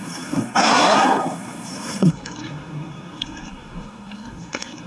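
A short splash of water about a second in: a live baitfish on a float rig thrashing at the surface. A sharp click follows a little later, then only faint small ticks.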